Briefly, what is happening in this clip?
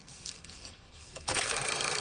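Gloved fingers rubbing a dark paste finish into a wooden knife handle: a quiet, steady rubbing.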